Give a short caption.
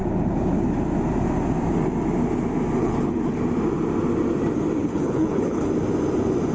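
Single-drum vibratory road roller (LiuGong) running steadily as it compacts the earth and gravel road base, a dense even machine noise.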